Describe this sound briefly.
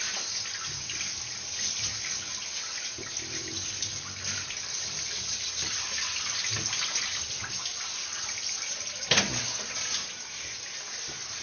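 Handheld shower head spraying water steadily onto a dog's coat and into a bathtub.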